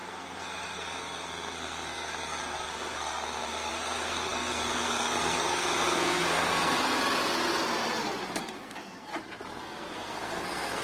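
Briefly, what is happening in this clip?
Kubota L5018 tractor's four-cylinder diesel engine running under steady load as it pulls a rotary tiller through the soil. It grows louder as the tractor comes close.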